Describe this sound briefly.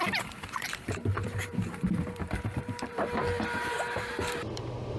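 Footsteps and handling noise of a person walking with a camera, including up carpeted stairs: a busy run of small knocks, shuffles and clicks.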